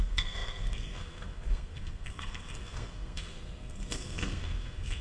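Close-miked eating sounds of boiled prawns in sauce: scattered wet clicks and short crackles from fingers working the saucy prawns and from the mouth, over a faint low hum.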